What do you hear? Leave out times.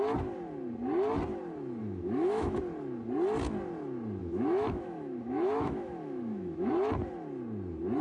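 McLaren 650S's twin-turbo V8 through an Armytrix header and titanium slip-on exhaust, idling steadily.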